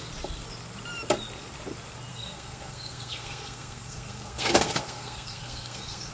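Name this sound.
kitten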